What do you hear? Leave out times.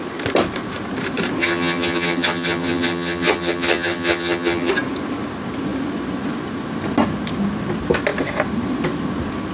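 Small sharp metallic clicks and taps of a precision screwdriver working the tiny screws out of a compact camera's metal shield. The clicks come in two quick runs, with a few louder single clicks between them.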